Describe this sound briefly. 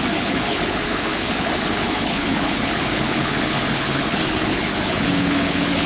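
CO2 laser engraving machine switched on and running, giving a steady low mechanical hum and whir.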